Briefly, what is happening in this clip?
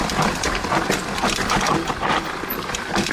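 Mountain bike riding down a rough singletrack: a steady rushing noise of tyres and wind with frequent sharp knocks and rattles as the bike goes over rocks and roots.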